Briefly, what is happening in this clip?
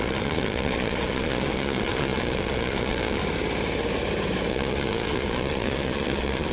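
Greaves 10 HP engine of a BCS three-wheel reaper binder running steadily while the machine cuts wheat.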